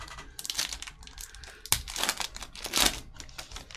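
Foil wrapper of a Panini Select trading-card pack being torn open and crinkled, a run of crackling rips with a sharp snap about two seconds in.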